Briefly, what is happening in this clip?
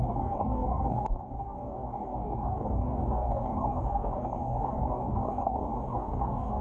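Muffled, steady underwater rush of moving water in an aquarium touch tank, heard through a submerged GoPro in its waterproof housing.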